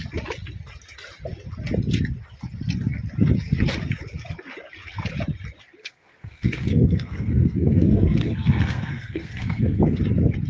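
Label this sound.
water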